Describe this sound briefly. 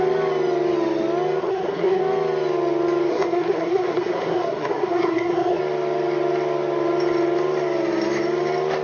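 Zero-turn ride-on mower's engine running at a steady speed, its pitch wavering slightly now and then.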